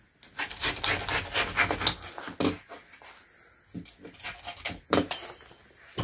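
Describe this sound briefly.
Rotary cutter rolling through folded lining fabric along an acrylic quilting ruler on a cutting mat, in several short cutting strokes with pauses between them, and a few sharp knocks as the ruler and fabric are handled.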